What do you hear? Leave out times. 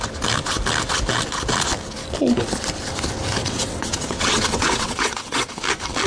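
A Heidi Swapp hand paper distresser scraped again and again along the edges of patterned cardstock paper, a quick, irregular series of rasping strokes that fray the paper edge.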